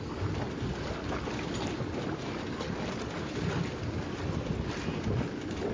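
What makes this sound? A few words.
wind and water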